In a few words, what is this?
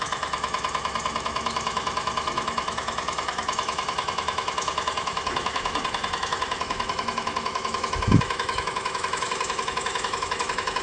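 steam engine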